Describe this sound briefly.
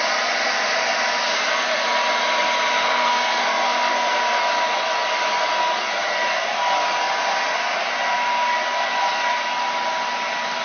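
Handheld hair dryer running steadily, a rush of air with a steady motor whine, blowing on a freshly painted crackle-glazed frame to dry the top coat so it cracks.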